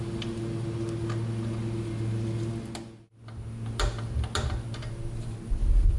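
Click-type torque wrench ratcheting on the EGR valve bolts as they are torqued to 19 ft-lb, with a few sharp clicks a little after halfway, over a steady low hum.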